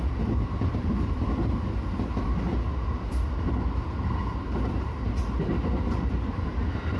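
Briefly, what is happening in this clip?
JR E231-series electric commuter train running at speed, heard from inside the driver's cab: a steady rumble of wheels on rail with a few clicks over rail joints.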